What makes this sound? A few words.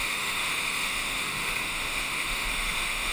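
river rapids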